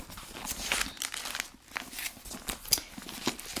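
Thin Bible pages rustling as they are leafed through, a run of short, soft crinkles and flicks.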